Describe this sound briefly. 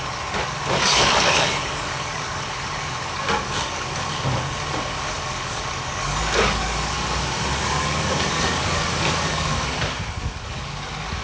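Acco side-loader garbage truck's diesel engine running and revving up as the truck pulls away.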